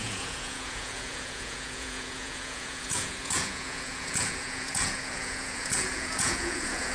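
Wire stripping and terminal crimping machine cycling: six sharp clacks, loosely in pairs, starting about three seconds in, over a steady low hum.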